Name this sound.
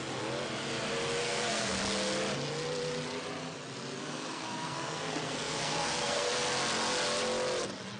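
car engine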